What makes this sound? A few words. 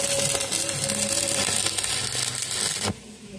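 arc welder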